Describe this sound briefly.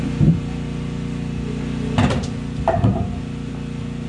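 Flat fieldstones knocked and scraped as they are set down and shifted on a wooden subfloor: about a dozen sharp knocks.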